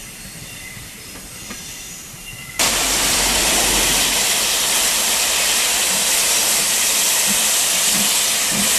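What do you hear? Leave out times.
Steam locomotive on the move.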